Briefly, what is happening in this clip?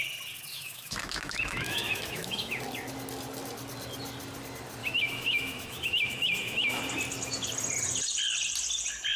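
Birds chirping and singing in quick runs of short, falling notes, the background changing abruptly at several cuts.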